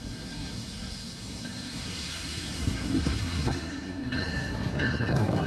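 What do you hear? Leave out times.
Intermodal freight train approaching and crossing a railroad diamond. Its rumble grows louder.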